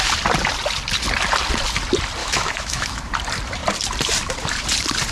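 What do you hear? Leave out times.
Footsteps splashing and scuffing through a shallow brook, irregular sloshes and knocks over the stream's steady trickle.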